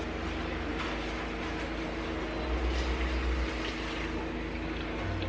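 A steady machine hum of several held tones over an even hiss, with a low rumble that swells for about a second around the middle.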